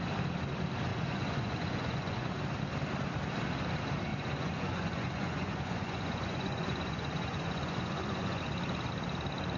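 Decorated kei truck's engine idling steadily and loudly close by.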